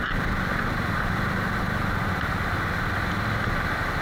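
Shallow mountain stream rushing over rocks, a steady rush of water, with two short, sharper sounds right at the start.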